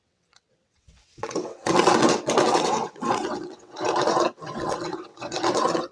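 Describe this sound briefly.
Small plastic Burger King Happy Feet penguin toys being handled and worked.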